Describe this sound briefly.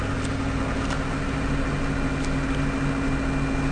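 Heuliez GX 127 city bus engine idling while the bus stands at a stop.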